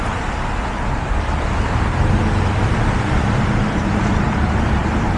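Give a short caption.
Steady road-traffic noise.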